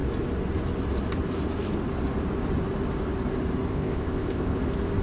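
Road noise inside a moving car's cabin: a steady low rumble from the car driving along.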